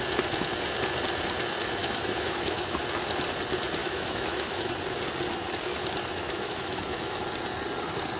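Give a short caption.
KitchenAid Artisan stand mixer running steadily, its flat beater mixing flour into creamed butter and sugar for sugar cookie dough.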